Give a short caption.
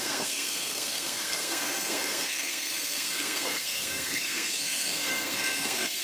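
Tank cars of a CSX freight train rolling past close by: steel wheels running on the rails with a steady high wheel squeal over the rumble and clatter of the cars.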